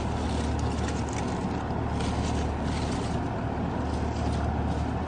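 Steady low background rumble with a faint hiss over it, even in level throughout, with no distinct event standing out.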